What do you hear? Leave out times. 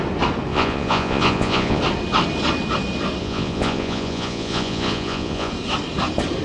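NSW 59 class steam locomotive 5910 working a train.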